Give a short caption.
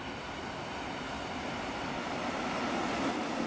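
Freight train of tank wagons hauled by an ET22 electric locomotive passing through a station at speed.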